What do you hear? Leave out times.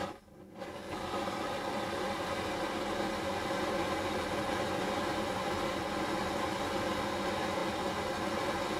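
Gas blowtorch flame burning with a steady roaring hiss.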